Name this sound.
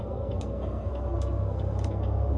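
truck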